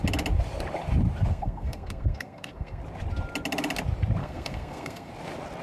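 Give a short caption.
Wind rushing on the microphone aboard a small open boat.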